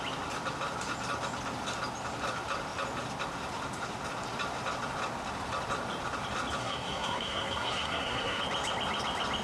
Soundscapes > Nature
Sound of Northern Cardinal calling during rain in Sarasota, Florida. Zoom H4nPro